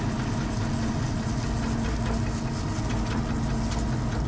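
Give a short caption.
Compact loader's diesel engine running steadily with a hydraulic whine, heard from inside the operator's cab.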